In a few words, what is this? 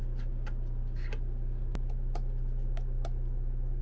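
mechanical hum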